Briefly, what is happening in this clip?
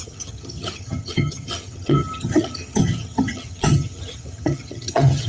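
Eating at the table: rice vermicelli slurped and chewed, with chopsticks clicking against bowls, in a run of irregular short sounds.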